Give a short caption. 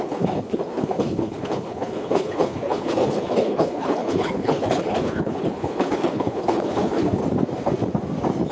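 Open-air trolley train running along the track: a steady rumble of wheels on rails with rapid, dense clacking.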